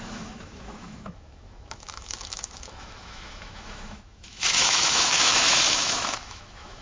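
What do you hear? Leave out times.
Car tyre rolling over and crushing objects on concrete.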